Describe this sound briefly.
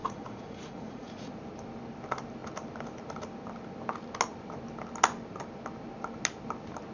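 Irregular light clicks and taps, scattered singly and in quick little clusters, over a steady low hum.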